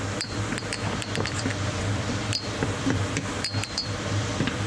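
A utensil knocking and scraping against a frying pan while stirring minced chicken in tomato sauce: irregular sharp clicks and clinks, with a steady low hum underneath.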